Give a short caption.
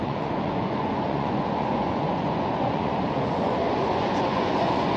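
Steady roar of Shoshone Falls: the Snake River pouring over the falls, an unbroken rush of water that is mostly deep in tone.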